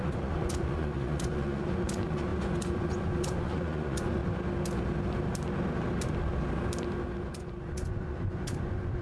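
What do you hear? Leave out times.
A ship's engines running with a steady low drone over wind and sea noise on deck.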